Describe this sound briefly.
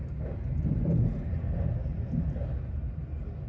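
Steady low rumble of an Arlanda Express electric train running at speed, heard from inside the carriage.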